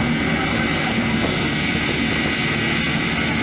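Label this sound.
motocross bikes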